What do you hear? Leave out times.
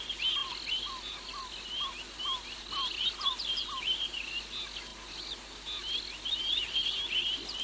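Dense night chorus of high, rapid chirping calls from small animals of the bush, with no break.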